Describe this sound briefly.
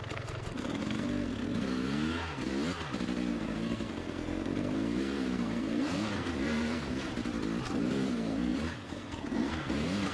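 300cc two-stroke enduro motorcycle engine revving up and down again and again as it is throttled over rough ground.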